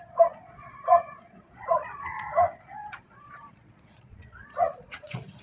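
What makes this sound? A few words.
chicken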